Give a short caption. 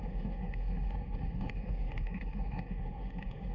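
Mountain bike rolling fast down a rocky dirt trail: a loud, constant low rumble with a dense rattle of jolts as the tyres and frame go over stones, and wind buffeting the microphone.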